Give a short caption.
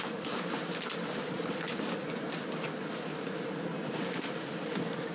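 Padded fabric pieces being handled on a table.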